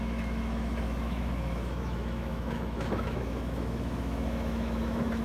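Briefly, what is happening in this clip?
Hidromek 140 crawler excavator's diesel engine running steadily, with a few faint clicks and clanks from the working machine.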